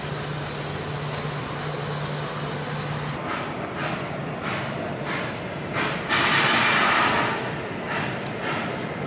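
Sugar-mill steam locomotive working: a steady low hum and hiss, then after a sudden change a regular beat of exhaust chuffs, with a louder rush about six and a half seconds in.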